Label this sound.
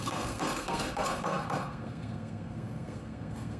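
mallet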